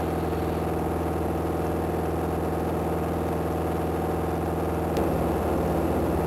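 Beechcraft Sundowner's four-cylinder Lycoming engine and propeller droning steadily in flight, heard inside the cockpit. About four and a half seconds in there is a short click and the pitch of the drone shifts slightly.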